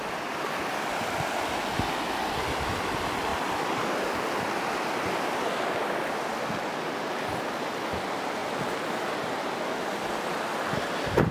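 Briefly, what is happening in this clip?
Mountain river rushing over rocks in a steady wash of white water.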